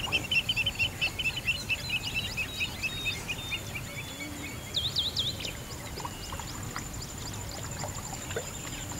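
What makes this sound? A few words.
birds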